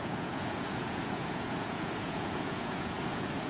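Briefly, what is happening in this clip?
Whitewater of the North Fork Skokomish River rushing over rocks in rapids and a cascade, a steady loud noise.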